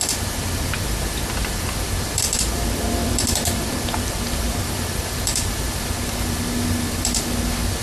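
A handful of faint, sharp clicks from a laptop's pointer buttons, spread out over several seconds, some coming in quick pairs or threes as a file is right-clicked and selected.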